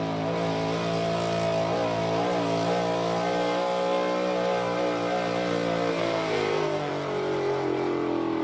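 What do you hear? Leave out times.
Modified pulling pickup truck's engine at full throttle hauling a weight sled, its pitch wavering as the tyres spin.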